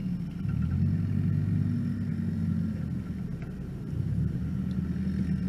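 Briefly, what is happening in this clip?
Kubota R430 articulated wheel loader's turbo diesel engine revving up and down repeatedly as the machine works the grapple and moves.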